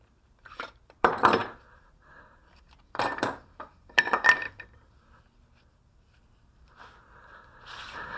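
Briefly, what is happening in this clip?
Handling noises of a paintbrush being worked free of two thin wooden clamping boards held by a rubber band: scattered small clicks and scrapes of wood, brush and hands.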